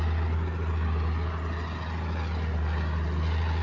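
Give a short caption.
Diesel engine of heavy earthmoving machinery running steadily at a low pitch.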